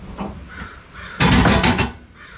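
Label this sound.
bird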